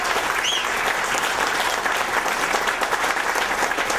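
A crowd applauding: steady, dense clapping.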